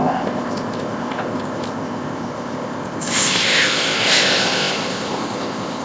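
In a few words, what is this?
sizzling steak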